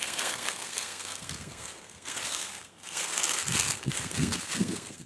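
Dry leaf litter rustling and crunching in uneven bursts as a hand scrapes it away from the base of a tomato plant.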